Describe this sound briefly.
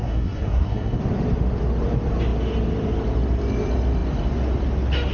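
Steady road-traffic noise: a continuous low rumble of cars and buses on the road below.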